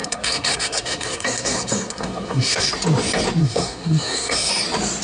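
Quick, irregular clicking and rattling of a fighter-jet cockpit's controls being worked by hand.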